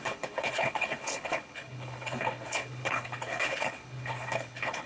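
Paper packaging and a phone box being handled on a glass counter: scattered light rustles and taps, with one sharper click about three seconds in. A faint steady low hum sets in about two seconds in.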